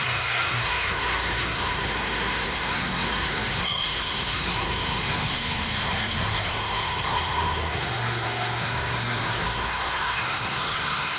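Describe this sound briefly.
Reciprocating saw (Sawzall) with a worn, burnt-out blade cutting through 1.5-inch motorcycle exhaust pipe held in a vise. It runs loud and without a break, its motor pitch wavering up and down as the cut goes on.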